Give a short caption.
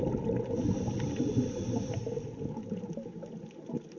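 Scuba diver breathing through a regulator, recorded underwater.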